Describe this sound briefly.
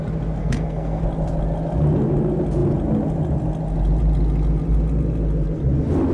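Ford Mustang's engine and exhaust heard from inside the cabin while the car rolls along.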